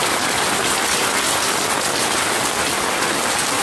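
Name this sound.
rain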